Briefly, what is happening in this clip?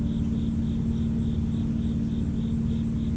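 Siamese cat purring steadily and continuously. A cricket chirps in the background in a fast, even rhythm.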